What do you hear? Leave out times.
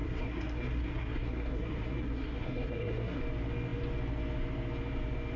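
Massey Ferguson 6455 tractor's diesel engine running steadily under load while pulling a disc harrow, heard from inside the cab, with a thin steady whine alongside.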